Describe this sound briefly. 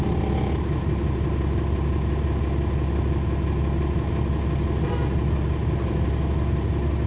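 The bus's Cummins ISL9 inline-six diesel engine running, heard from inside the cabin.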